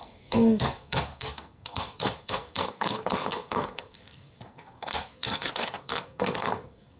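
Littlest Pet Shop plastic figurines tapped again and again on the floor as they are hopped along, a quick, irregular run of clicks that pauses for about a second midway.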